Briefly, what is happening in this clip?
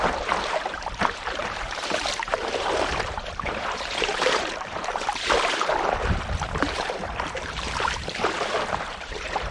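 Kayak paddles dipping and splashing in lake water, stroke after stroke.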